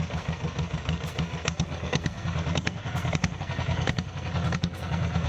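Royal Enfield Bullet's single-cylinder diesel engine idling with a steady, low pulsing beat and a scatter of sharp clattering ticks.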